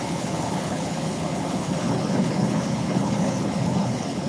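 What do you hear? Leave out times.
Cockpit noise of an Evektor light aircraft landing and rolling out: its Rotax 912 engine running at low power under a steady rush of air and rolling noise.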